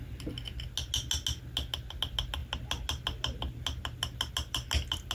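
A small clear plastic cosmetic jar of loose eyeshadow being twisted and handled in the fingers, giving a quick run of light plastic clicks, about six a second, starting about a second in.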